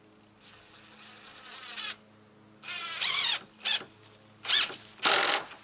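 Cordless DeWalt impact driver driving a screw into a wooden trim block: it builds up from about half a second in, then runs in four short, loud bursts as the screw is driven home.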